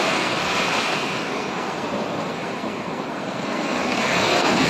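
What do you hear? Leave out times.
Sea surf on a sandy beach: a steady wash of small waves.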